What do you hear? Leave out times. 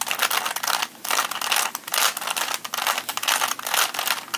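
A 3x3 Rubik's Cube being twisted by hand, its plastic layers clicking and rattling in quick runs of turns.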